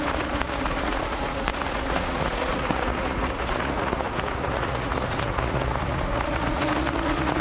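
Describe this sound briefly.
Lyric Graffiti electric bike's motor whining as it accelerates from a stop.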